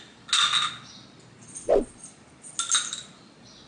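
Small metal and glass jewellery pieces clinking as they are set down on clothing: two short jingles about half a second in and near three seconds, with a soft knock in between.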